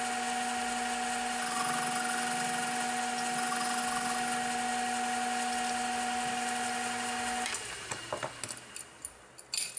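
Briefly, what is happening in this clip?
Metal lathe running with a steady whine.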